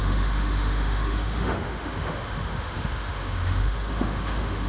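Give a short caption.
Komatsu hydraulic excavator's diesel engine running steadily while the machine breaks up stone masonry.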